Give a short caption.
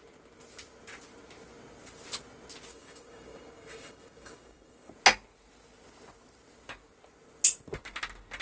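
Metal baking sheet handled with a silicone oven mitt, giving scattered light clicks and knocks.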